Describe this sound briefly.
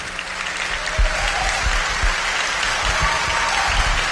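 Congregation applauding in a hall.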